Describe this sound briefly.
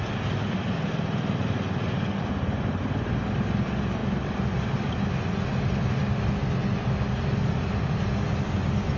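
YGX2113 drum wood chipper running steadily, its large electric motor and drum giving a loud, even mechanical drone, mixed with a diesel excavator's engine.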